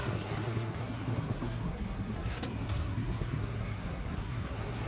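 Fendt 936 tractor's diesel engine idling steadily, with two light clicks about two and a half seconds in.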